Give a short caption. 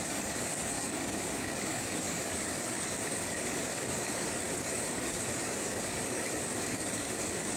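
Steady rain falling on leafy trees, an even hiss that holds without let-up.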